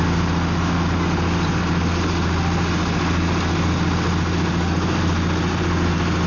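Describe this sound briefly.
Heavy diesel engine of a tipper dump truck running steadily at raised revs while its bed is tipped to unload dirt.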